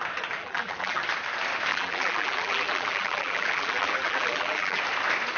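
Comedy club audience applauding a punchline, many hands clapping, the clapping building up about a second in.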